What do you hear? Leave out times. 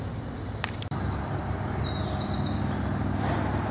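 Outdoor background noise with a steady low hum.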